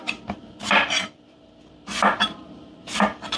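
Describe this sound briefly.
Chef's knife slicing through a red bell pepper and knocking on a wooden cutting board: about a dozen sharp cuts in small uneven groups with short pauses between.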